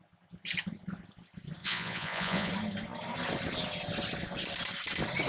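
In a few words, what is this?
angle grinder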